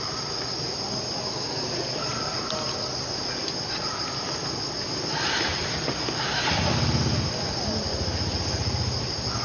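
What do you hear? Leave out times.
Steady insect chorus, a constant high buzz.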